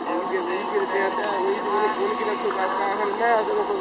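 Muffled, indistinct talking in the background over a steady vehicle hum, with a brief thin high whine about a second in.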